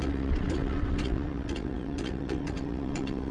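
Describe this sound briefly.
A steady motor hum holding one tone over a low rumble.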